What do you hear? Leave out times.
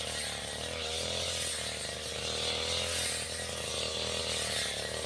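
Backpack brush cutter with a circular blade running at high revs while cutting tall grass. Its engine pitch wavers up and down as the blade bites into the grass.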